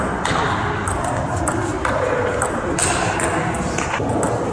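Table tennis ball clicking sharply and irregularly: hits off bats and bounces on the table and floor, about a dozen over a few seconds, with a low murmur of voices behind.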